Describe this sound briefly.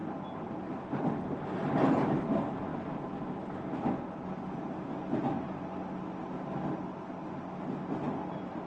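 Interior running sound of a JR Kyushu 305 series electric train, heard from inside a motor car: wheels on rail at a steady pace.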